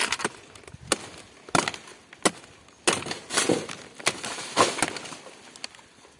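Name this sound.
knife chopping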